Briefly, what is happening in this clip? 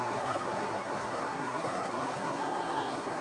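Steady airliner cabin noise, with short rustles and clicks of amenity-kit packaging being opened and handled.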